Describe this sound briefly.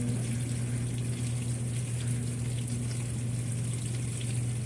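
Top-load washing machine loaded with towels: a steady motor and pump hum while water streams into the drum and splashes on the load.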